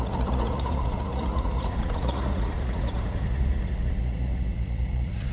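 A low, steady rumbling drone made of several constant low pitches, even in level throughout.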